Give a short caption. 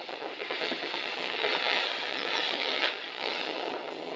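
Container freight wagons rolling past close by, their wheels clattering and rattling on the rails in a dense, continuous clatter.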